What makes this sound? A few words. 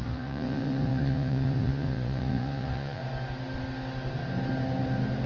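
engine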